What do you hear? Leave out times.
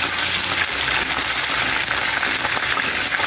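Marinated pork belly slices frying in hot oil in a pan: a steady, loud sizzle with many small pops and spits.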